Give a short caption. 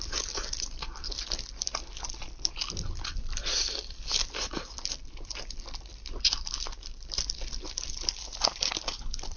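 Close-miked chewing and biting of roast chicken, a continuous stream of small wet clicks and crackles, with the meat being torn apart by gloved hands.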